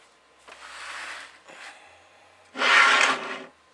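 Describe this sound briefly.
Handling noise as small electrical gear is picked up and plugged in.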